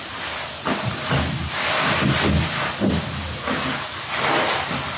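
Soap-soaked sponge squeezed and kneaded by hand in thick dish-soap foam: wet squelches in a string of soft, irregular pulses over the fizzing hiss of the suds.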